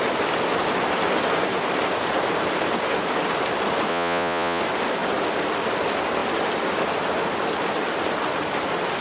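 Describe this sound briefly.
Steady rain falling, an even hiss of many drops with fine individual drop hits throughout.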